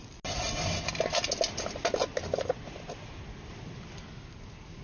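Cooked shrimp being handled and stirred in a metal pot: a run of light clicks and rattles against the pot during the first few seconds, then fewer and quieter ones.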